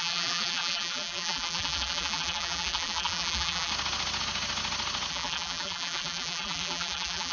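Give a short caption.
Vacuum cleaner switching on.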